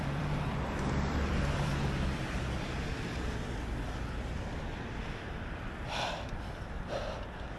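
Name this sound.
road traffic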